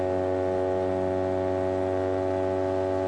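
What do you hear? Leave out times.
LN-3 Seagull's pusher engine and propeller running steadily at power, heard from inside the cockpit as a constant drone.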